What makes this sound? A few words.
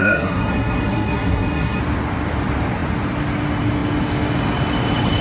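streetcar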